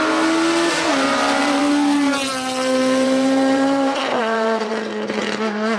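Honda Civic hill-climb race car's four-cylinder engine pulling hard on full throttle. Its pitch climbs steadily and then drops sharply at three upshifts, about one, two and a half, and four and a half seconds in.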